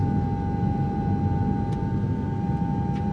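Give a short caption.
DJI Phantom 2 quadcopter's four brushless motors and propellers whirring steadily in flight, recorded close up by the camera mounted on it: a constant high hum over a low rumble.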